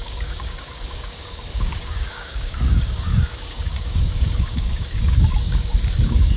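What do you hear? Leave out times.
Water trickling and gurgling.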